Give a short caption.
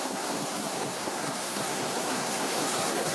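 Steady rushing of a rocky river pouring over small falls and cascades.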